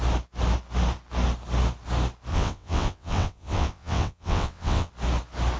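Gain-smashed, distorted tape noise: a harsh hiss over a deep low hum, pulsing on and off steadily about three times a second.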